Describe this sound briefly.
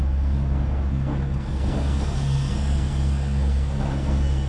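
A boat's motor running steadily at trolling speed, a low, even hum with wash from the wake.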